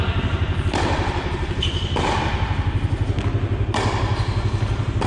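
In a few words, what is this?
tennis ball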